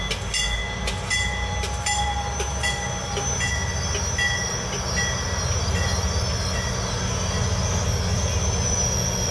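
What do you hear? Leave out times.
Commuter train rolling in and braking to a stop. Its wheels click over rail joints, the clicks spacing out as it slows.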